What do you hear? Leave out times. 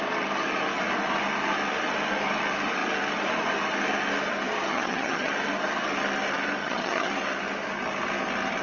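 Electric stand mixer's motor running steadily as its flat beater churns stiff cookie dough in a stainless steel bowl.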